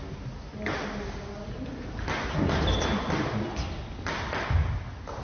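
Celluloid-style table tennis ball clicking sharply against the table and bats, a few hits at uneven intervals with a quicker run around the middle and near the end.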